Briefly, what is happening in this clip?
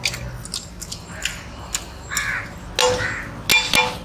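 Steel utensils knocking and clinking against a large steel cooking pot and its lid, a dozen or so sharp ringing clinks with two longer scraping rushes.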